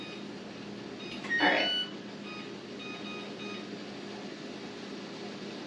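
New electric oven's control panel beeping in short high tones every second or so over a steady low hum, with one louder brief sound and beep about one and a half seconds in; the oven has just run into some weird issue.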